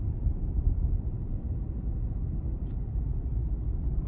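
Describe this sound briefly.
Steady road and engine noise inside a moving car's cabin.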